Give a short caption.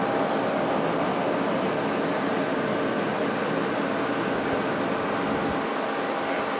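Hardinge Quest CNC lathe running with its spindle turning.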